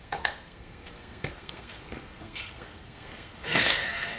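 A few light clicks and taps of hand tools working at a motorcycle fork tube to pry out the fork seal's retaining clip, then a louder rush of noise lasting under a second near the end.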